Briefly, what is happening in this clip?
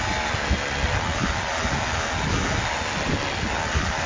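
Einhell Herocco 18V brushless cordless rotary hammer drilling into reinforced concrete in hammer mode, a steady loud hammering.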